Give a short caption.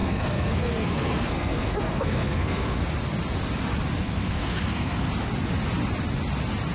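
South Fork Stillaguamish River in record flood, brown whitewater surging through a rocky gorge and rushing steadily and loudly.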